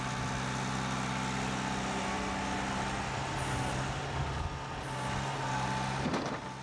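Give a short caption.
Heavy diesel engine running steadily at constant speed.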